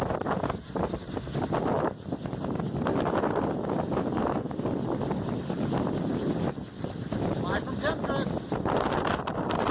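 Strong wind buffeting the microphone: a dense, loud rush of noise with gusty rises and dips, cutting off suddenly near the end.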